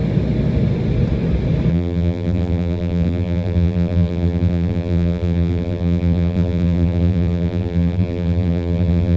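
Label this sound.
airplane cabin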